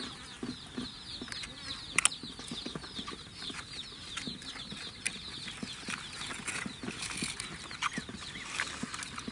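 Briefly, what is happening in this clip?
Chicks peeping continuously, a dense run of short, quick, falling cheeps, with scattered clicks and rustles from a plastic mesh net being handled.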